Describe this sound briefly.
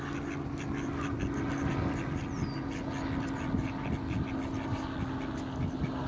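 Mallard ducks quacking as they feed, over a steady low engine hum.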